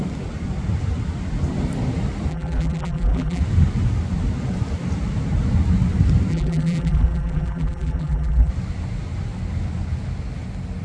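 Wind buffeting a phone's microphone: a loud, uneven low rumble.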